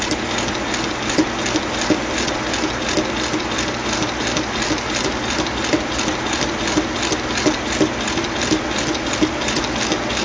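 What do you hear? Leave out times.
1950 Singer Featherweight 221 sewing machine stitching a rolled hem at a slow, even pace.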